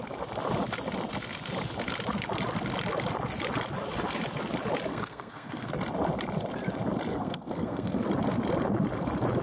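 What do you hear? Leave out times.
Mountain bike coasting fast down a dry dirt trail: wind rushing over the microphone, with the tyres' rolling crunch and many small knocks and rattles from bumps in the trail.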